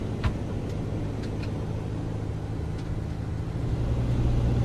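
Camper van engine running as it drives slowly, heard from inside the cab. A light click or two comes early on, and the engine grows louder about four seconds in as it pulls harder.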